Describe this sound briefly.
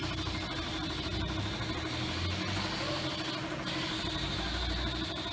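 Yamaha Sniper 150 single-cylinder engine, fitted with a dry clutch, idling steadily.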